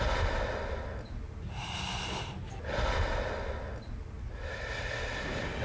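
A person breathing hard close to the microphone, a run of long breaths about a second and a half each, over a steady low rumble of wind on the microphone.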